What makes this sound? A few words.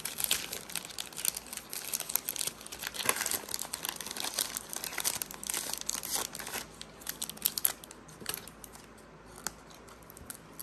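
crinkling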